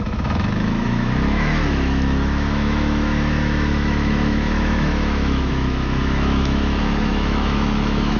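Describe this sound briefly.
ATV engine running steadily while riding.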